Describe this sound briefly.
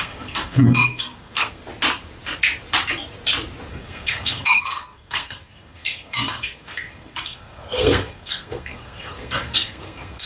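Metal spoons clicking and scraping against ceramic bowls during a meal, mixed with mouth sounds of eating.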